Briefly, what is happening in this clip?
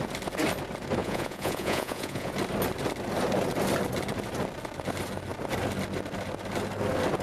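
Car engine and tyre noise heard inside the cabin while driving on a snow-covered ice track, with many sharp clicks and knocks throughout.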